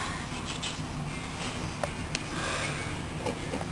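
A person breathing through the nose, several short breaths, with a couple of faint sharp clicks about two seconds in.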